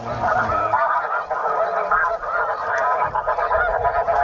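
A large flock of snow geese calling, with many overlapping calls forming a dense, continuous chorus.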